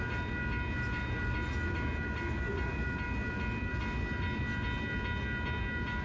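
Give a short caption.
Hopper cars of a slow Union Pacific rock train rolling through a grade crossing with a steady low rumble, under the continuous ringing of the crossing's warning bells.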